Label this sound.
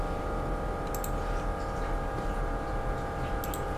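computer mouse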